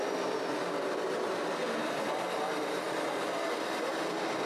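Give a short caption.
Steady mechanical running noise of RC model trucks driving.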